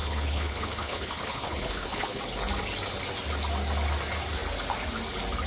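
A steady rushing, water-like noise, like running or trickling water, with a low rumble that comes and goes.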